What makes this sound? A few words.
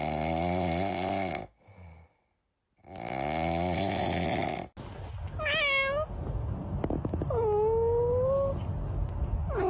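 cat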